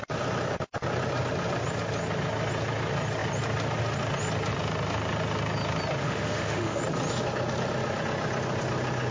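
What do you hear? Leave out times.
Open safari game-drive vehicle's engine running steadily as it drives off-road through long grass, a low even hum. The audio drops out briefly a few times.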